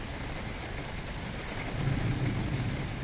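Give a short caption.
Steady rain falling hard during a thunderstorm, an even hiss.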